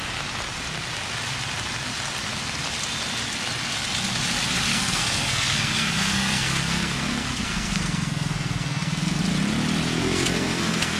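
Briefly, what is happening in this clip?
Road traffic in the rain: a steady hiss of rain over the low drone of passing vehicle engines.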